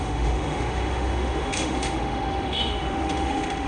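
Indoor room tone: a steady low hum with a constant faint tone, a few light clicks, and a brief high-pitched blip a little under three seconds in.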